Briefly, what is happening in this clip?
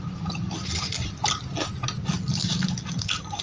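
Close-miked chewing and biting of deep-fried aloo kachoris dipped in potato curry, with many short mouth clicks and crunches throughout, over a low steady hum.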